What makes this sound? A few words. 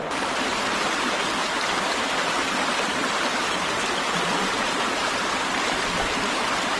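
creek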